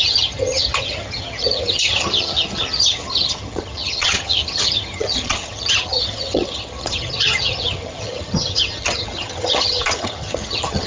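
Hand pruning shears snipping branches of a flat peach tree: about five sharp cuts a few seconds apart. Small birds chirp busily throughout.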